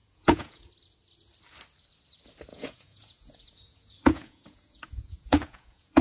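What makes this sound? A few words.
chopping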